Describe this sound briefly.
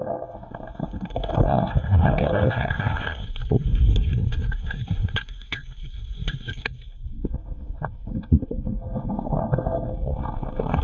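Muffled underwater water noise: irregular low sloshing and rumbling as a spearfisher swims with the camera submerged.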